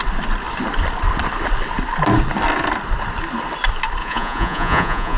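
Water sloshing against the side of a small aluminium boat, with a few light clicks and one sharp knock about two seconds in.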